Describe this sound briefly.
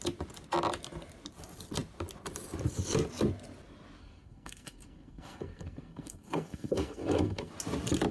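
Fingernails picking and scratching at stickers on a thin clear plastic box and peeling them off, with irregular clicks, scratches and crinkles of the plastic and a few quiet pauses.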